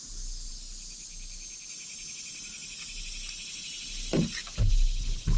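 Steady insect chirping with an even, fast pulse. A few dull knocks and thumps come near the end, the loudest sounds here.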